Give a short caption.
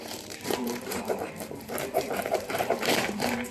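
Plastic bubble wrap and packing film crinkling and tearing as a parcel is unwrapped by hand.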